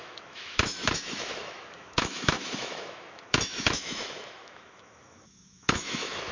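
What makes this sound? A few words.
pistol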